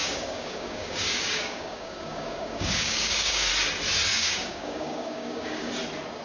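Hand scrubbing on a rough stone wall: four rasping, hissing strokes, the longest lasting about a second.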